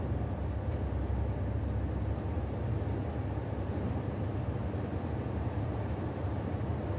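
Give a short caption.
Steady low rumble of a coach bus cruising at motorway speed, heard from inside the cabin: engine and road noise.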